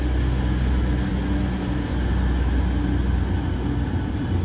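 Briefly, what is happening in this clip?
DB class 612 tilting diesel multiple unit running.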